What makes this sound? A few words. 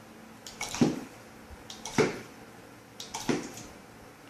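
spray bottle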